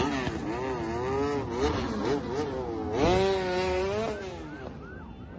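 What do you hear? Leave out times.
Racing motorcycle engine revved hard during a burnout.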